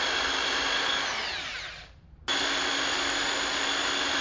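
Corded electric drill boring small pilot holes into a particleboard tabletop, in two runs. It runs steadily for about a second, then winds down with a falling whine as the trigger is let go. About half a second later it starts again and runs steadily.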